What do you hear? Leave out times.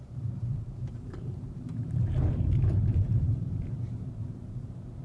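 Volkswagen Vento with a 1.2 TSI engine on the move.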